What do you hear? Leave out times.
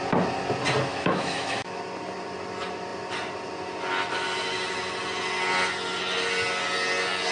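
Wooden pine pieces set down on a wooden workbench with a few sharp knocks.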